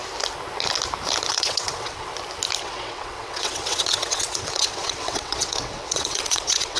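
Thin plastic blind-bag wrapper crinkling and rustling in the hands, in irregular bursts that come thickest in the second half.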